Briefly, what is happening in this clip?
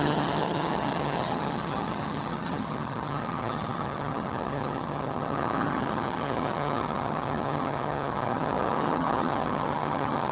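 Street traffic: a steady wash of car engines and tyres on the road.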